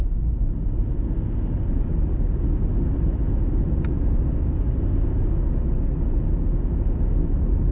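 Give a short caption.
A car driving along a road.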